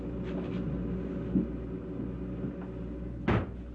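Refrigerator freezer door swung shut with one sharp thud about three and a half seconds in, over a steady low hum.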